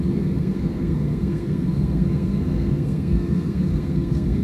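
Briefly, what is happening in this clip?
Cabin noise inside an Airbus A321-211 taxiing: the steady low rumble of its CFM56 engines and airframe, with a faint steady hum above it.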